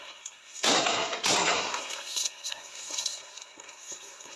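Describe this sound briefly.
Assault rifle fire at close range.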